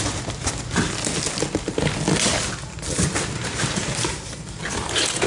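Cardboard box and packaging being handled, rustling, with scattered light knocks and scrapes from plastic breaker enclosures shifting inside the box.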